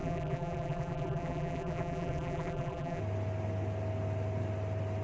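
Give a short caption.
Steady machine hum, like a fan or room appliance.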